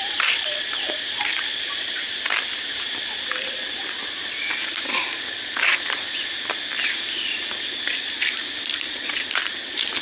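Outdoor ambience: a steady high-pitched insect chorus, with scattered short clicks and taps throughout, the sharpest near the end.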